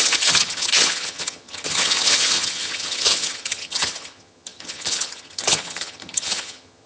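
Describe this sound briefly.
Clear plastic packaging crinkling and rustling as it is handled and pulled open, in irregular bursts with a few loud crackles.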